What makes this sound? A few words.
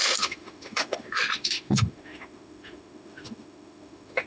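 card wrapper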